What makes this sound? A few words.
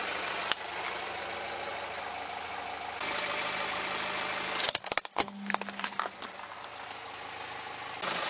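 car tyre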